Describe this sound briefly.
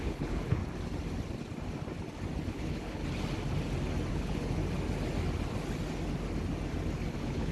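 Wind buffeting the microphone over open sea, with the wash of waves: a steady, low rumble and hiss.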